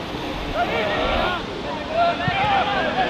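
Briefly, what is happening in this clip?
Short shouts and calls from players across a football pitch.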